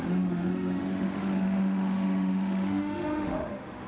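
Lamborghini Aventador's V12 engine running at low speed as the car drives slowly past, a steady engine note that breaks and drops briefly about three and a half seconds in before picking up again.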